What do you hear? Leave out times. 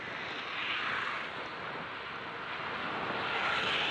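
Wind rushing over the microphones and tyre noise from a bicycle rolling along a paved road.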